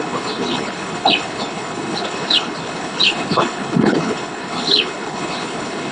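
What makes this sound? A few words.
bird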